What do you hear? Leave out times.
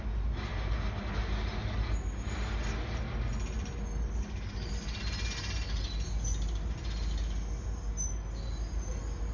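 Passenger train coaches rolling slowly past and easing to a stop, with a steady low rumble throughout.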